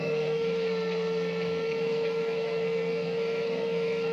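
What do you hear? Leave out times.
Steady electrical hum: one strong mid-pitched tone with fainter higher tones above it, unchanging throughout.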